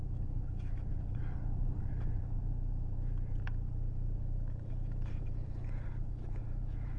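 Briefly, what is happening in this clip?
A car engine idling with a steady low hum, with a few sharp clicks over it.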